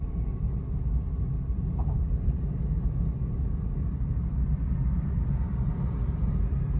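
Car driving along, heard from inside the cabin as a steady low rumble of engine and road noise.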